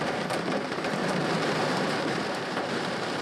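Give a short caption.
Heavy rain pattering on a car's roof and windshield, heard from inside the car as a steady wash of drops.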